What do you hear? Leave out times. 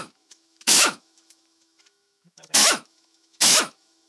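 Electric impact wrench hammering in about eight short bursts as it runs out the crankcase bolts of a Sea-Doo Rotax 1503 engine.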